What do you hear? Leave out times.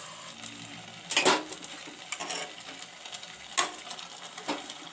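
Metal spoon stirring raw mutton pieces into frying masala in an aluminium pressure cooker, knocking and scraping against the pot now and then over a steady sizzle.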